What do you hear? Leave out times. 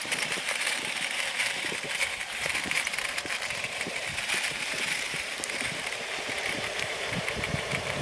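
G scale model diesel locomotives (GP-9 and F3) running along outdoor track, plowing through snow: a steady motor and running-gear noise with many small clicks.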